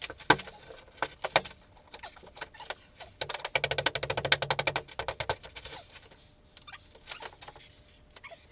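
Drywall demolition debris being handled: scattered knocks and scrapes, then a rapid rattling run of clicks lasting about two seconds, starting about three and a half seconds in.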